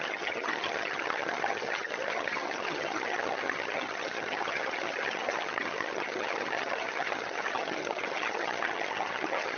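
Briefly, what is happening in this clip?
River current babbling and trickling around rocks at the water's edge, a steady rush of moving water with no change.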